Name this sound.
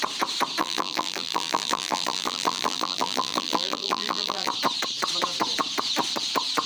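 chicks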